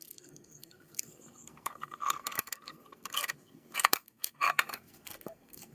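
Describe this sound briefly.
Small metal bolts, nuts and hinges being handled against PVC pipe rings: a string of irregular clicks, clinks and rattles, with short bursts of scraping. A faint steady hum runs underneath.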